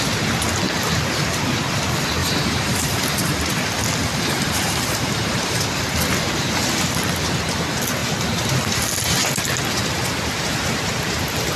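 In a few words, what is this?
ambience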